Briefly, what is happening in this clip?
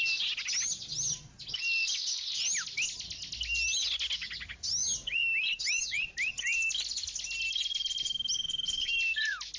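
A dense, continuous chorus of many small songbirds chirping and twittering rapidly, mixed as a bird-luring (pikat) recording. A short held whistle recurs a few times, and now and then a single whistle drops in pitch.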